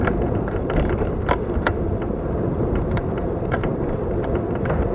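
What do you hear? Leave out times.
Bicycle being ridden with a worn-out bottom bracket and a worn rear sprocket and chain, rattling and clicking like a bucket of bolts: irregular sharp knocks over a steady road rumble and hum.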